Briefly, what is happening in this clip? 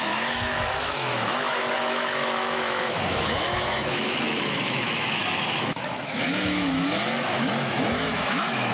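Mud-bogging mega truck engines revving hard, their pitch swooping up and down again and again as the trucks push through the mud.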